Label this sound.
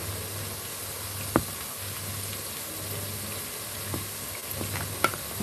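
frying food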